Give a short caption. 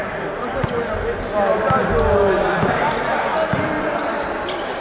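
Live indoor basketball game: the ball bouncing on the court and sneakers squeaking, with players calling out and voices in the hall.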